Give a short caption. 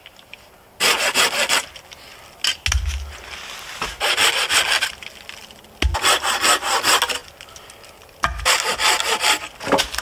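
Wood being worked by hand: spells of rasping strokes on wood, broken by several dull thumps as logs are knocked and set into place.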